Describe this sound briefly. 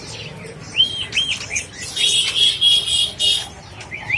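Caged budgerigars chirping.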